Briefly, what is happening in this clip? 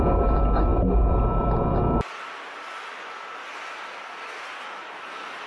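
Water sloshing, splashing and gurgling in a small pool as a penguin chick swims past a camera at the waterline, sounding muffled where the water covers the microphone, over a steady hum. The sound changes abruptly several times.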